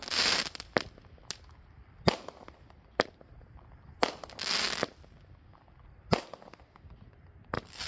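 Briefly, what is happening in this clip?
A 35-shot, 200-gram consumer firework cake firing its shots of crackling comet tails and crackling stars.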